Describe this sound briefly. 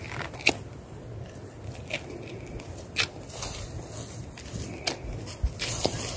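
Fresh orange peel being torn off by hand: faint, separate short rips and snaps.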